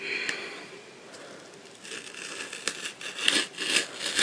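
Adhesive tape being peeled and ripped off the rim of a plastic deli cup's lid, a series of short ripping strokes starting about halfway through and growing louder near the end.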